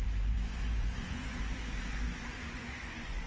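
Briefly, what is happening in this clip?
Class 180 diesel multiple unit passing close by and pulling away, its diesel engines running with a deep rumble over the noise of wheels on rail.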